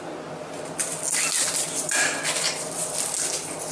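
Crisp fried samosa pastry crackling and crunching as it is lifted from a plate and torn open by hand, with a sharp snap about two seconds in.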